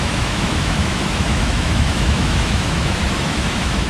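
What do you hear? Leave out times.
Steady rain on the canvas flysheet of a lavvu tent, an even hiss with a low rumble beneath it.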